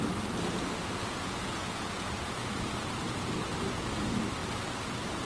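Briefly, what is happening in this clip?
Steady rain with low thunder rumbling, swelling a few times.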